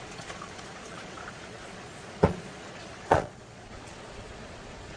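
Steady rain falling, with two sharp knocks about a second apart just past the middle.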